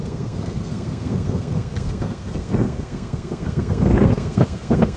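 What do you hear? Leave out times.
Wind buffeting the microphone.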